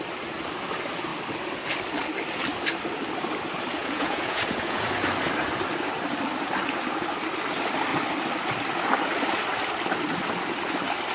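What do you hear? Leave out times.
Shallow creek water running steadily over a rocky bed, with people wading upstream through it and splashing their feet in the water.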